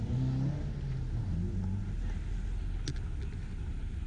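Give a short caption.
Low rumble of street traffic.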